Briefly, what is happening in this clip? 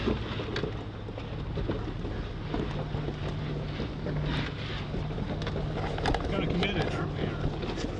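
A 4x4's engine running at low speed, heard from inside the cab, with scattered knocks and rattles from the body and suspension as it crawls over a rough, rocky trail.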